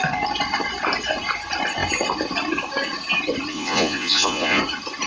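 Water dripping and trickling, with scattered light clicks and clinks.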